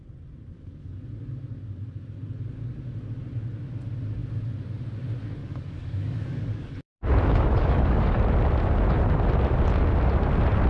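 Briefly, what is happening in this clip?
Toyota Tacoma pickup approaching slowly on a dirt trail, its low engine and tyre rumble growing steadily louder.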